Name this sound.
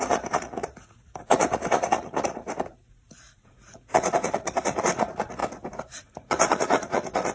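scratch-off ticket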